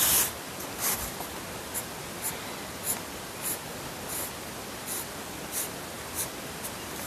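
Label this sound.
marker pen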